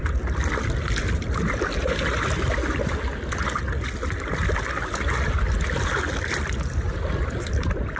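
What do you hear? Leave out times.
Shallow seawater splashing and trickling as feet wade at the water's edge and water pours out of a container dipped in the sea, coming in uneven surges.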